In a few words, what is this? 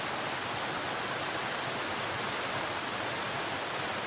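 waterfall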